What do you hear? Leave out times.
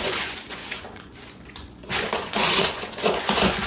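Plastic wrapping on a new motocross tire crinkling as it is cut away with scissors.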